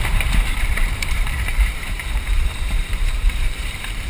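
Wind buffeting the microphone of a helmet-mounted camera on a moving mountain bike, a fluctuating low rumble, with the hiss and crunch of tyres rolling over a packed gravel track.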